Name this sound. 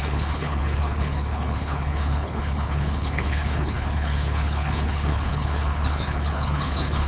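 rice transplanter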